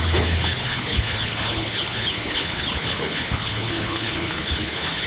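Birds chirping: a steady run of short, falling high chirps, a few a second, with a few soft low knocks underneath.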